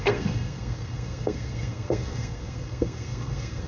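Chalk writing on a blackboard: about four short, sharp taps and light scrapes as symbols are written, over a faint steady room hum.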